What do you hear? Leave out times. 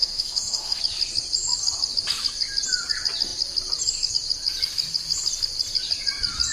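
Insects trilling in a steady, rapid, even pulse, the loudest sound throughout, with scattered bird chirps and calls over it.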